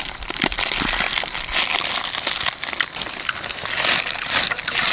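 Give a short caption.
Plastic bread bag crinkling and rustling as it is handled, a dense run of irregular crackles.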